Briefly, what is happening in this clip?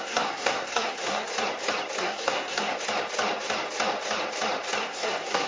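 Peugeot 205's 1.4-litre TU3 single-point-injection petrol engine being cranked over by its starter for a cold start at about −10 °C on jumper leads.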